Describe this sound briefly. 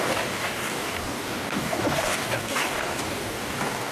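Hooked fish splashing and thrashing at the water's surface while being played on a long fishing pole.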